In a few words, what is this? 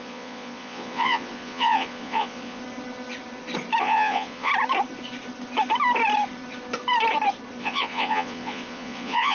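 puppy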